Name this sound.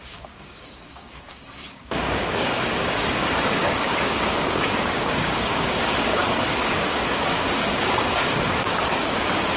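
stream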